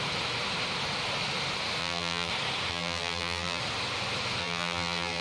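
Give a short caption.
Heavy rain pouring down.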